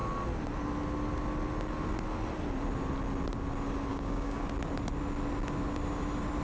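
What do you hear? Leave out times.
BMW G 310 R's single-cylinder engine pulled hard at full throttle, its pitch climbing and dropping back at each upshift as the bike accelerates to about 120 km/h, under heavy wind rush.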